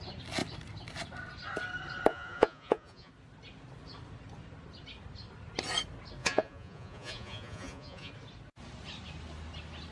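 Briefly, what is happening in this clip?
Cleaver chopping green onions on a wooden chopping board: sharp, even knocks.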